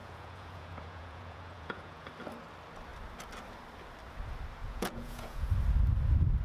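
Kabab koobideh on flat steel skewers sizzling over a charcoal grill: a steady hiss with scattered pops and crackles. About five seconds in there is a sharp click as the skewers are lifted off, followed by a loud low rumble.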